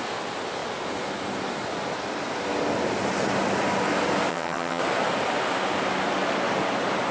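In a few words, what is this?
ocean surf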